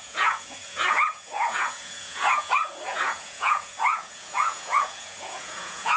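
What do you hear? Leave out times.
A small fluffy dog barking sharply and repeatedly at a running Black+Decker stick vacuum, in rapid runs with short pauses, over the steady whine of the vacuum's motor.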